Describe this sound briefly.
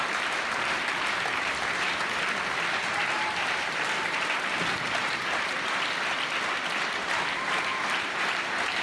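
Large theatre audience applauding steadily, with dense clapping that never lets up.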